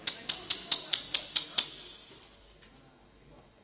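A quick run of eight sharp, evenly spaced hand claps, about four a second, stopping about two seconds in, then low room murmur.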